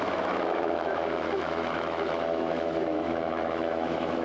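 NH90 helicopter flying low and close, its main rotor and twin RTM322 turboshaft engines giving a loud, steady drone with a constant pitch.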